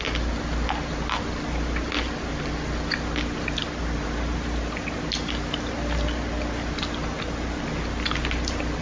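Biting and chewing a chocolate-and-almond-coated ice cream bar: scattered sharp crunches of the nutty coating between quieter chewing, over a steady low hum.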